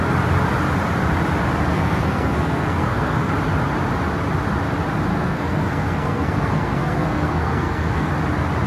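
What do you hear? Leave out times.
Cabin noise of a Honolulu Skyline driverless metro train underway: a steady rumble and hiss of the running train.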